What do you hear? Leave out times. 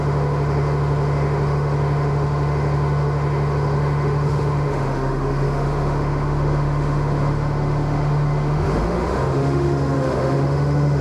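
Dennis Trident double-decker bus's diesel engine heard from inside the bus, running steadily. Its note steps up and down several times as the bus moves along.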